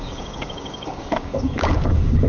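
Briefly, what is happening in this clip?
Lake water slapping and lapping against the hull of a small aluminum fishing boat, with a low, uneven rumble of wind on the microphone.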